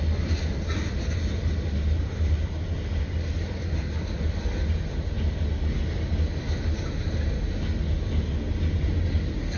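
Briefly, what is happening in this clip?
Freight cars of a CSX manifest train rolling past, a steady low rumble of wheels on rail.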